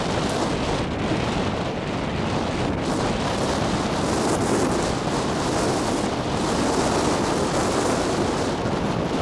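Wind buffeting the camcorder's microphone: a steady, rushing rumble, heaviest in the low range, with no let-up.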